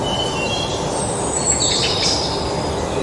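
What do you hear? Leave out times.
Small birds chirping and twittering in many short, quick calls throughout, over a steady low background noise.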